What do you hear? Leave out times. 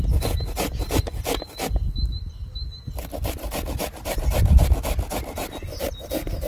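Close, rapid rustling, snapping and scraping of fresh herbs and green onions being picked over by hand and trimmed with a small knife.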